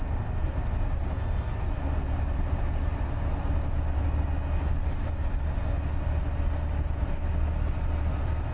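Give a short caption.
VDL SB200 Wright Pulsar 2 single-deck bus running on the road, heard from inside the rear of the saloon.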